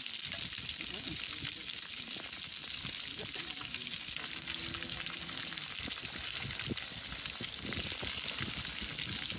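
Chicken 65 pieces deep-frying in hot oil in a steel kadai, a steady, dense sizzle, with a wire skimmer stirring through the oil in the later part.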